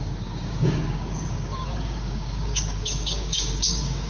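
A young macaque's short high-pitched squeaks, starting near three seconds and repeating two or three times a second, over a steady low rumble.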